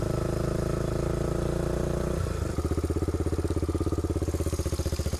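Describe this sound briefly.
Honda ATC 350X three-wheeler's single-cylinder four-stroke engine running steadily under way.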